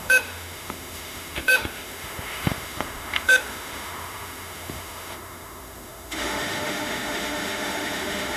Santocka, Szczecin, Poland
ATM + Street Noise.